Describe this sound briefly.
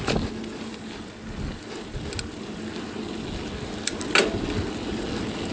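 Mountain bike ridden on asphalt through a wheelie: an uneven low rumble of tyre noise and wind on the microphone, with a faint steady hum and scattered sharp clicks and rattles from the bike.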